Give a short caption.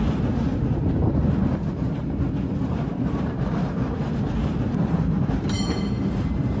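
San Francisco cable car running along its track.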